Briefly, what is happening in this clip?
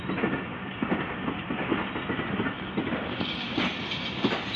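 Passenger train coaches rolling past at low speed on departure, their wheels clicking over the rail joints in a steady clickety-clack.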